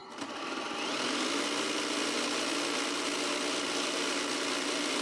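Tamiya RC timber truck's electric drivetrain running in high gear, its rear two driven axles spinning freely off the ground. The running noise builds over about the first second, holds steady, and falls away near the end.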